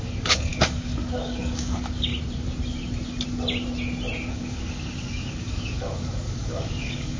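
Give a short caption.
Small birds chirping in short repeated calls over a steady outdoor background hum.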